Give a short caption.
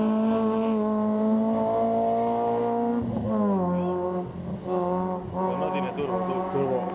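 Rally car engines at full throttle on a tarmac stage, the pitch climbing again and again and dropping at each gear change.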